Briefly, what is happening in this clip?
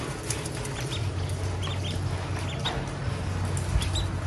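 Newly hatched ducklings peeping in short high chirps as they peck at feed in a metal basin, over a steady low hum.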